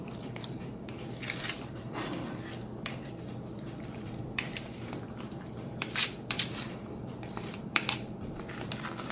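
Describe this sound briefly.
Metal spoon stirring diced pineapple salsa, wet with honey and lime juice, in a plastic bowl: irregular wet squelches and crunches with sharp clicks of the spoon against the bowl. A steady low hum runs underneath.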